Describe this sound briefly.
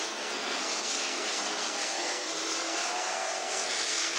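A pack of dirt-track street stock race cars running flat out around the oval, their engines blending into one continuous drone, with engine notes rising and falling as cars pass.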